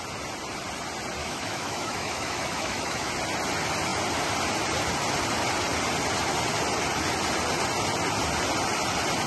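Whitewater river rapids rushing over rocks: a steady, dense sound of churning water that grows gradually louder.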